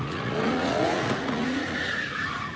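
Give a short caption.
A drift car's engine revving hard.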